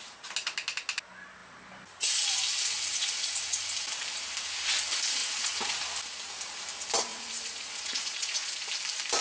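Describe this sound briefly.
Chopped garlic and dried red chillies sizzling in oil in a stainless steel wok, stirred with a metal spatula.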